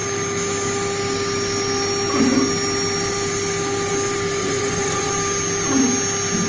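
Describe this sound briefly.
The spindle motor of a small DIY CNC milling machine runs with a steady high hum while a wide cutter mills an aluminium block.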